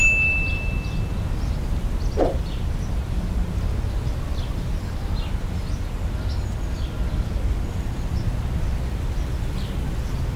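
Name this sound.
spoon and bowl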